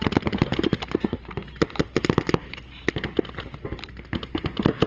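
Paintball markers firing rapid, uneven strings of shots, several sharp pops a second.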